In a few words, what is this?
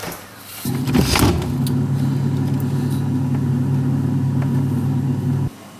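refrigerator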